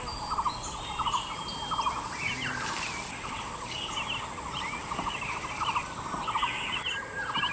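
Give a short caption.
Tropical forest ambience: birds calling and chirping over a steady, quickly pulsing insect chorus and a thin high insect whine.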